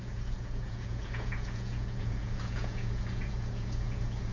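Eggs frying in a pan, a steady crackling sizzle with faint small pops, over a steady low hum.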